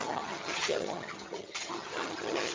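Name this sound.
water splashing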